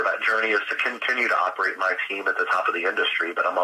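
Speech only: a man talking steadily in an interview.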